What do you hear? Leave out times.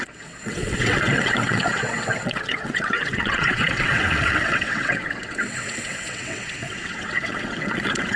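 Underwater sound of scuba diving: a steady watery hiss.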